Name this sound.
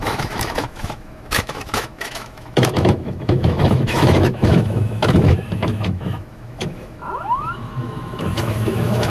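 machine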